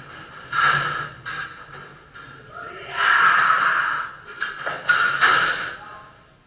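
Fencing sabres clashing: a sharp metallic hit about half a second in and a quick cluster of hits around four and a half to five and a half seconds in.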